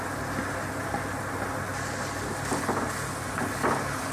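Sliced onions, garlic and curry leaves sizzling steadily in hot coconut oil in a pan, stirred with a wooden spatula. A few light knocks of the spatula come in the second half.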